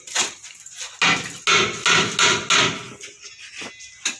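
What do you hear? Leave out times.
A ladle knocking and scraping against a cooking pot while chana daal is stirred and scooped: a run of sharp clatters, busiest early on.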